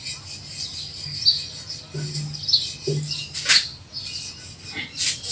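Marker pen writing on a whiteboard, with short, faint, irregular squeaks and scratches as the letters are drawn.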